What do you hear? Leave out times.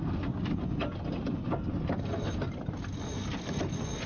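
A sailboat's deck winch being cranked by hand, its ratchet clicking at irregular intervals over a loud rush of wind and water.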